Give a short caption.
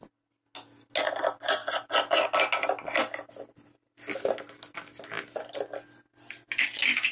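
Hard plastic and metal parts of a small espresso machine being handled, rattling and clattering in four irregular runs of quick knocks.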